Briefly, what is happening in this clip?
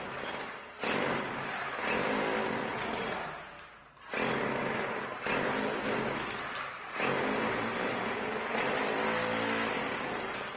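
Electric hammer drill chipping into a masonry wall for new electrical wiring, running in several long bursts with short breaks between.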